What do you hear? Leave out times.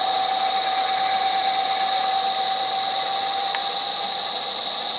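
Steady high-pitched insect drone.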